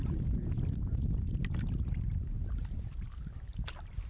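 Wind buffeting a camera microphone in a canoe on open water, a constant low rumble, with a couple of short sharp knocks or splashes about one and a half and three and a half seconds in.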